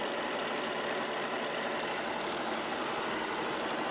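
Electric sewing machine running steadily at full speed with its foot pedal held down, winding thread onto a bobbin on the bobbin winder.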